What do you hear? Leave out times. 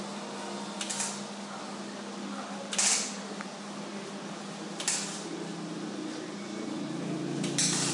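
Arc welding at a metal stand.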